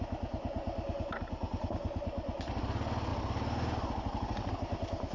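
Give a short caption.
Kawasaki KLR650's single-cylinder four-stroke engine running at low trail speed with a rapid, even beat, rising and falling with the throttle.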